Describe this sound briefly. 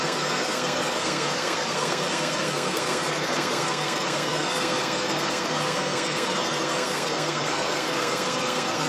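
Steady loud hiss with faint hum while a PrimeWeld TIG325x TIG welder runs: the static this welder puts into the audio.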